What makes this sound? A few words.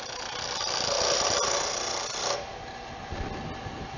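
wood lathe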